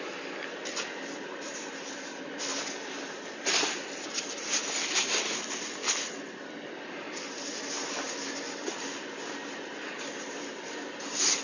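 Soft rustling and shuffling of the mukluks' fabric shells as the wearer shifts and steps on carpet, with louder swishes about four seconds in, again a second or two later, and near the end.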